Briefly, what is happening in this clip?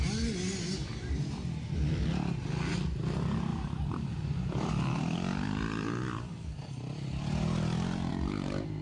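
Several motocross dirt bike engines revving hard, their pitch climbing and falling repeatedly as the riders accelerate and shift.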